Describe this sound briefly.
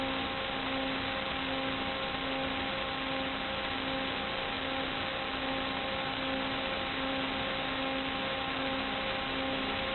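Steady hiss with several constant electrical hum tones, one pulsing in an even beat, picked up on the audio channel of an analog FPV video link. None of it changes as the plane banks.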